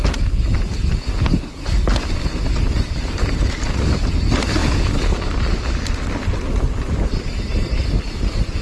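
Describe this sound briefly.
Mountain bike riding fast down a dirt forest trail: wind buffeting the microphone, tyres rolling over dirt and dry leaves, and frequent knocks and rattles from the bike over bumps.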